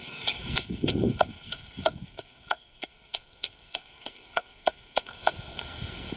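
Wooden pestle pounding in a deep wooden mortar, crushing green chilies: a steady run of sharp wooden knocks, about three a second, that stops a second before the end.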